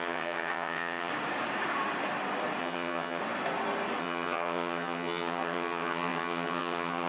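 Night street ambience: a steady wash of background noise with faint voices of people nearby and distant traffic. A few short clicks or knocks come about halfway through.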